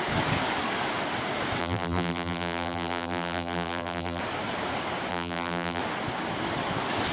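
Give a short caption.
Ocean surf breaking and washing toward shore in a steady rush.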